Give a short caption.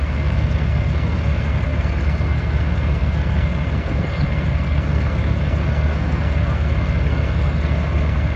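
Engine idling steadily: an even, low rumble with a thin, steady whine above it.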